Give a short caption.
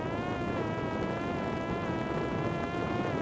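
Parrot Disco fixed-wing drone's electric motor and pusher propeller whining in flight, its pitch wavering up and down as the throttle changes, over wind rushing on the microphone.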